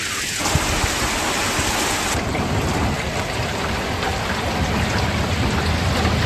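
Rain falling steadily on pavement and grass, an even hiss. The hiss changes abruptly about two and a half seconds in.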